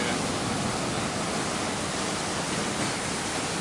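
Ocean surf breaking close by, a steady rushing wash of noise.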